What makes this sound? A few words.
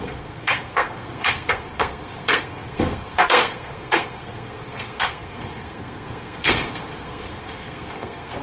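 laptop handling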